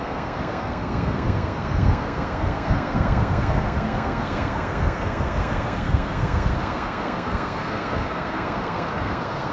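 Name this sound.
jet engine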